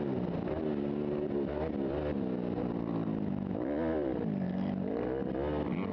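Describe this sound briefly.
Motocross dirt bike engine revving hard and backing off again and again as it is ridden around the track, its pitch rising and falling many times. Heard close up from on board the bike.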